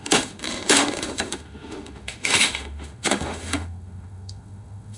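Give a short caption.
Scissors snipping into a stiff clear plastic blister tray.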